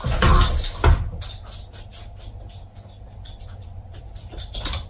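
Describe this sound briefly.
A person collapsing onto a hard wooden floor.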